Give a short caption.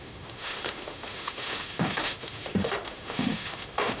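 Irregular clicks and knocks of an enclosed cargo trailer's side door and metal latch being worked, with people stepping about inside the trailer.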